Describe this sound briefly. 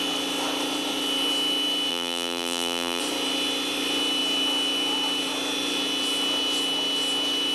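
Snap-On 1650 PSI electric pressure washer running steadily under load, its motor and pump giving a constant hum with a high whine, over the hiss of the water jet spraying the wooden fence boards.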